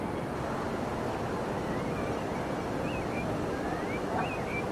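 Steady outdoor background noise, an even wind-like hiss, with a few faint high chirps partway through.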